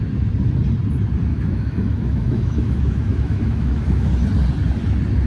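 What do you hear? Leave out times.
Double-stack intermodal freight train's loaded well cars rolling past close by: a loud, steady rumble of steel wheels on the rails.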